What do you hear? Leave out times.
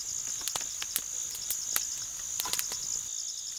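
Steady, finely pulsing chorus of night insects such as crickets.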